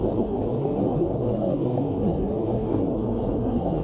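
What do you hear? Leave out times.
Airflow buffeting the microphone of a wing-mounted camera on a hang glider in flight: a loud, steady, low rumble of wind noise.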